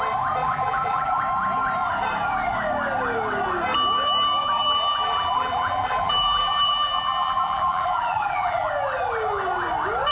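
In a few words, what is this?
siren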